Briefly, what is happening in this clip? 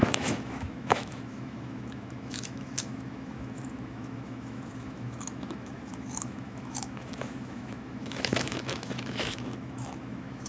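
Potato chips being bitten and chewed: short crisp crunches on and off.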